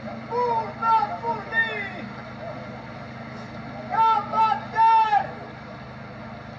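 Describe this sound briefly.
A man's Albanian funeral lament (vajtim).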